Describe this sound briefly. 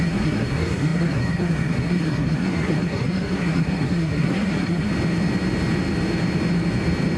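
Steady cabin noise inside a Boeing 787-9 on the ground before takeoff: its GEnx engines running at idle under a constant low hum, with a few faint steady whines above it.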